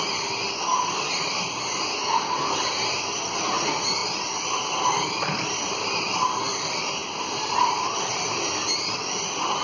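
1/24-scale slot cars lapping a multi-lane slot track, their small electric motors whining and rising and falling in pitch over and over as the cars speed up and brake.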